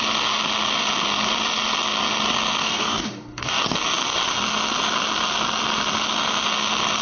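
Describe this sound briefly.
Wire-feed welder arc crackling and hissing steadily as it welds the differential and axle shaft of a racing-mower transaxle to lock them.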